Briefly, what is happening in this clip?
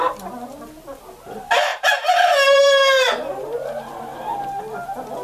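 A flock of Columbian Rock chickens clucking and murmuring, with loud rooster crows rising over it.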